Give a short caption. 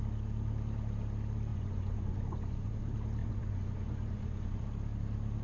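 Bass boat's outboard motor running at a steady cruising speed, a constant low hum over a rush of wind and water.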